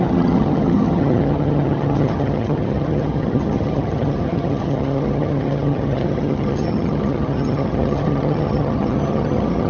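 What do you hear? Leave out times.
Caterpillar C9 ACERT diesel engine of a 2004 Neoplan AN459 articulated transit bus, heard inside the cabin from the back seats, running steadily.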